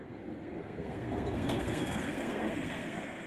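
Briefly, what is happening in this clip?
A Class 50 diesel locomotive passes close by.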